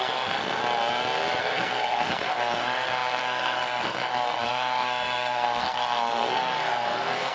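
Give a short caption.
Large two-stroke chainsaw (a 070) running at full throttle while cutting lengthwise along a big log.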